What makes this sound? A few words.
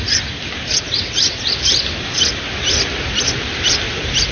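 bird chicks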